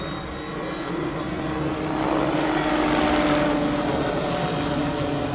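Vario AS350 Ecureuil scale electric RC helicopter flying overhead, its rotors and drive making a steady whine that swells to a peak about halfway through and then eases a little as it passes.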